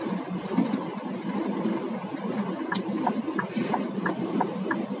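Truck's diesel engine idling, heard inside the cab, with a regular tick-tock of the turn-signal indicator, about three ticks a second, starting about halfway through. A short hiss about two thirds in.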